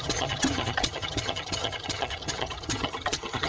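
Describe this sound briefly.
Field Marshal Lister-type single-cylinder diesel engine running.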